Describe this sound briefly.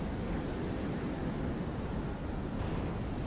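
Surf washing onto a sandy beach, a steady rush of waves, with wind rumbling on the microphone.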